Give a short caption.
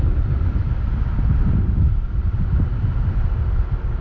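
Wind buffeting the microphone of a camera mounted on the hood of a moving Jeep Wrangler, mixed with its engine and tyre noise.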